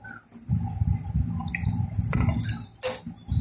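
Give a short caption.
A wooden spoon scraping a thick, wet spice paste off a bowl and dropping it onto chicken pieces in a clay pot.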